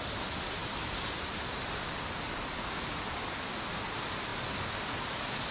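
Waterfall rushing steadily: an even, unchanging wash of falling water.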